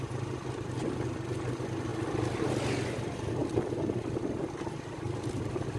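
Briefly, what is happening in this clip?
Motorcycle engine running steadily on the move, with road and wind noise.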